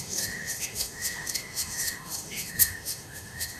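Small metal hand trowel scraping and digging through dry, crumbly potting soil in a clay pot: a run of short gritty scrapes and clicks, with one sharper click about two and a half seconds in, as fertiliser is worked into the soil.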